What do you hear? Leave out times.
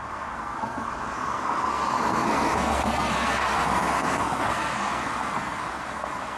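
Siren of a Sutphen Monarch fire engine approaching.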